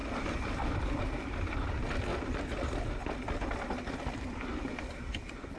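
Wind rumbling over a chin-mounted helmet camera as a Specialized Turbo Levo SL e-mountain bike rolls fast down a dry dirt trail, with many small ticks and rattles from the tyres and bike over the rough ground.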